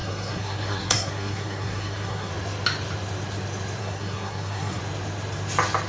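Metal spoon clinking against a glass mixing bowl: two single light clinks, then quick clinks and scrapes near the end as the spoon starts stirring the chicken marinade. A steady low hum runs underneath.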